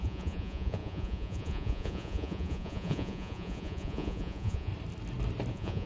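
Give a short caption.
Fireworks stock burning in a warehouse fire, crackling and popping continuously with scattered dull bangs over a heavy low rumble.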